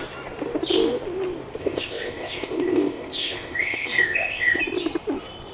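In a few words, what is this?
pigeon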